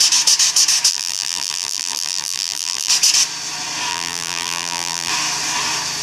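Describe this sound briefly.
Steam hissing from AT&SF 3751, a 4-8-4 steam locomotive standing at rest.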